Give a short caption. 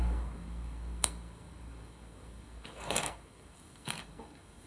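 Plastic K'nex pieces being handled and snapped together.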